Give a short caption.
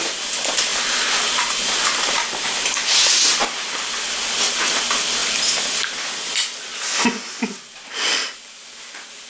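A man breathing hard and hissing air in and out through his mouth against the burn of a bird's eye chilli.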